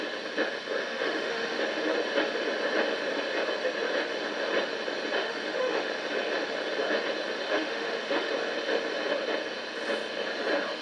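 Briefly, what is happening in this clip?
Radio Shack weather radio receiver sounding the NOAA Weather Radio broadcast of an areal flood warning. The announcer's voice runs through a steady hiss of static, because the receiver is only barely picking up the station's signal.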